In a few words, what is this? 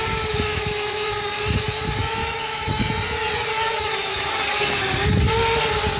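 drone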